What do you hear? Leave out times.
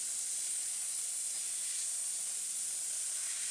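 Bodor T6 fiber laser tube cutter cutting carbon steel angle.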